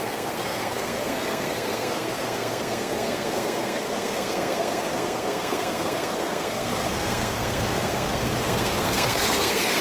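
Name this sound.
river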